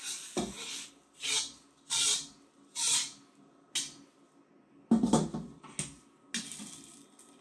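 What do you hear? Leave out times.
A wok spatula scrapes and clatters against a steel wok as fresh rice noodles are stir-fried, with a faint sizzle between strokes.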